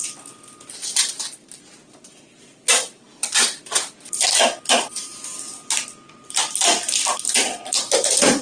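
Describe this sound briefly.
Plastic packing tape being peeled off and plastic wrapping crinkling as packing material is stripped from a printer finisher: an irregular run of sharp clicks and crackles with a few longer rustles.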